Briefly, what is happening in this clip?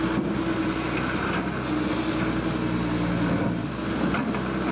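Bobcat S185 skid-steer loader's four-cylinder diesel engine running loudly, its note shifting up and down as the loader drives and works.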